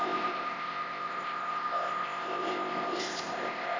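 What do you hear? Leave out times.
A steady machine whine with several fixed tones over a loud hiss, from a CNC hydraulic die forging hammer's hydraulics and an industrial robot manipulator running. A few short, sharp clacks are scattered through it.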